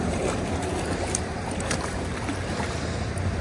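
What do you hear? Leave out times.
Steady rushing noise of creek water, with a few faint splashes from a hooked trout thrashing at the surface.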